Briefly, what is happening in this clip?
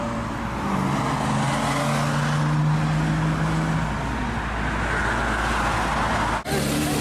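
Sports car engine running at low revs in slow street traffic.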